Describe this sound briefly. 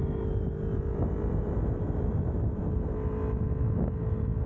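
Kawasaki Ninja 250R's parallel-twin engine running at steady cruising revs under heavy wind rush.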